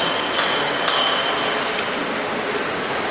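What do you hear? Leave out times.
Steady water noise of a swimming pool.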